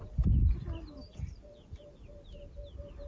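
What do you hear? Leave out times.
Small birds chirping.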